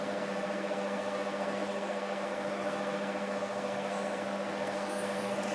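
A steady hum with a few constant tones and an even hiss beneath, unchanging throughout.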